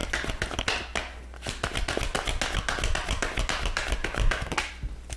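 A tarot deck being shuffled by hand: a rapid run of crisp card clicks, with a short pause about a second in, stopping about four and a half seconds in.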